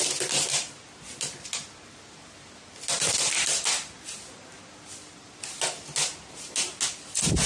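An agitated crow thrashing about on a tabletop: a string of sharp clicks and taps as it strikes hard surfaces, with a dense flurry about two and a half seconds in and a low thump near the end.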